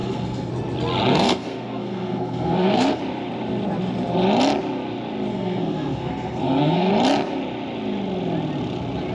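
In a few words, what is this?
car engine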